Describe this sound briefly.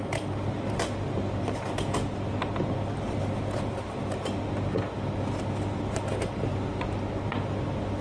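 Scattered light clicks, taps and scrapes of a carving knife and hands working on a pumpkin's skin, over a steady low hum.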